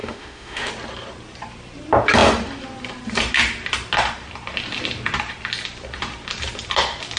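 Irregular clicks, taps and scrapes of hands handling an LCD monitor's sheet-metal back shield and the taped cable at its top edge, with a louder scraping rasp about two seconds in.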